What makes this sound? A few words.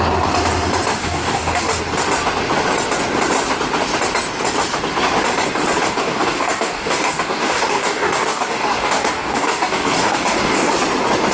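diesel train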